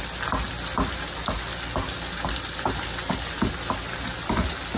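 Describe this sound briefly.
Stone pestle knocking and scraping against a volcanic-rock molcajete while mashing avocado for guacamole.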